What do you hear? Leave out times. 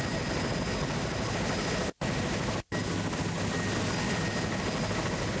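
Steady drone of the survey aircraft's engine, heard from inside the cabin.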